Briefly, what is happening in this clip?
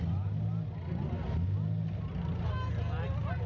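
Several compact demolition derby cars' engines running hard, their pitch rising and falling again and again as they accelerate and reverse, with occasional bangs of cars colliding.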